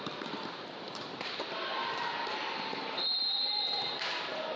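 A basketball bouncing on a gym floor with sneakers moving around it, then a referee's whistle blown once, about three seconds in, for about a second.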